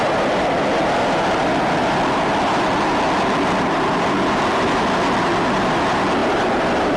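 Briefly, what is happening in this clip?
Bank of propane glass-forming burners, each rated 90 kW, running flat out.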